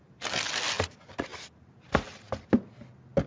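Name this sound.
shoe box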